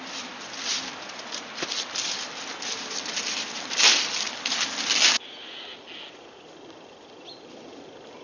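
Footsteps crunching and rustling through dry leaf litter and twigs, getting louder as the walker comes close and loudest about three and a half to five and a half seconds in, then stopping abruptly. After that, quieter woodland ambience with a few faint bird calls.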